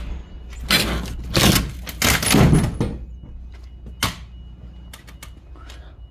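Basement door being pushed open: a run of knocks, rubs and scrapes, loudest in the middle, then one sharp click about four seconds in.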